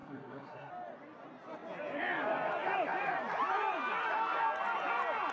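Football crowd and sideline players shouting and cheering, many voices at once, swelling much louder about one and a half seconds in.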